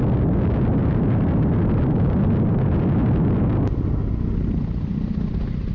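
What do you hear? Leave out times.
Ka-52 attack helicopter heard from inside the cockpit in low flight: a loud, steady noise of rotor and turbines.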